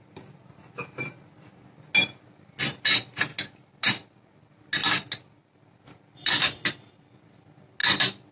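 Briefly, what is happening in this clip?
Steel spoon clinking against glass bowls as milk is spooned from a small glass bowl into a large glass mixing bowl of coconut and milk powder.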